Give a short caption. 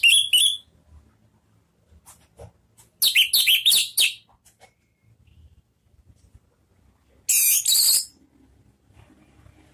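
Orange-headed thrush singing in five loud, separate phrases. The first two are whistled notes sliding up and down in pitch; the last three are shorter and scratchier, with quiet pauses between phrases.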